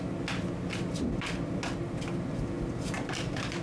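Tarot deck being shuffled by hand: a run of sharp, irregular card snaps and taps, about three a second.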